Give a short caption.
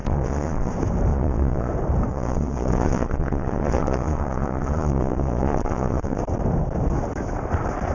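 Loud, steady wind buffeting on the microphone of a skier's point-of-view camera while skiing down a groomed slope, with the rush of skis on snow.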